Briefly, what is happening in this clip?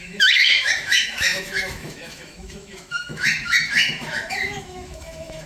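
Pet parrots chirping: a run of short high chirps.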